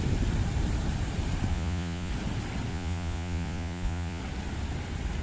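Water splashing steadily from an open-air fountain and a stepped cascade of water spouts, with a low, uneven rumble underneath.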